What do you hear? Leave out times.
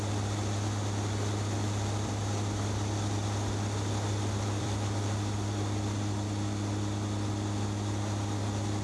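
Steady in-flight drone of an airliner's engines heard inside the cockpit: an unbroken low hum with a deep steady tone.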